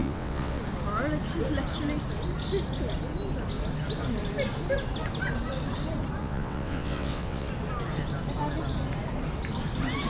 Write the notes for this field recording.
My proximity to Botanic Gardens allows me to take multiple walks through the park, it is a wonderful place to change scenery after constantly looking at the walls of my apartment. There are always people in and out of the park, either coming to take a stroll, or passing through to get to another destination. Whereas as a few months ago, this place was deserted and the sounds of nature and wildlife thrived, has now blended with human sounds once again. It is nice to see and hear people trying to find normality in their lives again.